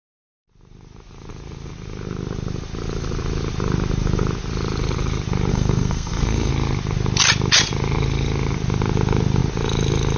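A cat purring, a low steady pulsing that fades in after about a second of silence. Two short sharp sounds come close together about seven seconds in.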